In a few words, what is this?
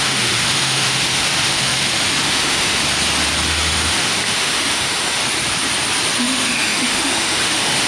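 background noise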